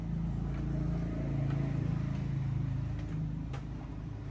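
Engine hum of a motor vehicle going by, swelling to its loudest about two seconds in and then fading, with a few light knocks as folded camping gear is pushed into a car's boot.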